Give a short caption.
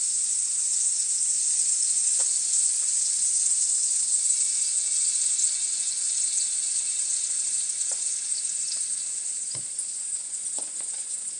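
Small rounds of pancake batter sizzling on a hot flat griddle.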